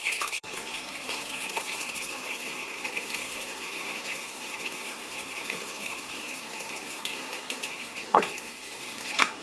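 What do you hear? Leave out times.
A fork clinking and scraping against a bowl as spiced eggs are beaten. A couple of sharp knocks come first.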